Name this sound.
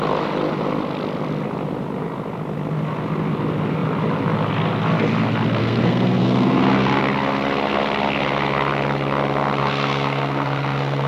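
floatplane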